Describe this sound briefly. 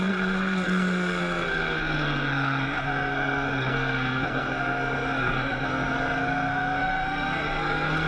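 Motorcycle engine heard from on board while riding, holding a steady note under load.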